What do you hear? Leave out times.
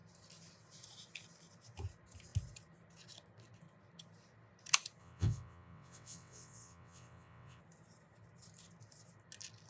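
Thin paper petals rustling and crinkling as fingers fold and curl them. Several sharp clicks and a few soft low thumps of hands against the table are mixed in.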